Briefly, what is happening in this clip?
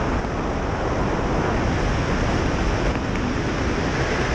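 Wind rushing over a handheld camera's microphone during a tandem parachute canopy ride: a loud, steady roar that gusts up and down.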